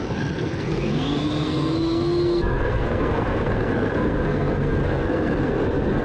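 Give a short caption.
Electric ducted fan of an Avanti V3 RC jet whining over a steady rush of air, its pitch rising and falling with the throttle. There are several throttle bursts.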